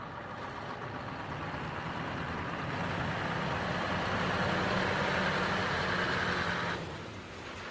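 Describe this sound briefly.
Scania R500 truck's V8 diesel engine running as the heavy truck drives slowly over gravel.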